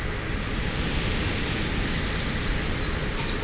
22:12 Berlin Bürknerstr., backyard window - Hinterhof / backyard ambience
Berlin, Germany, 19 January 2022, 22:12